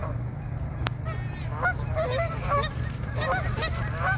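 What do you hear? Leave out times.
A flock of Canada geese honking.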